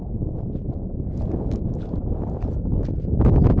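Wind buffeting the phone's microphone: a steady low rumble that gets louder near the end, with a few faint ticks.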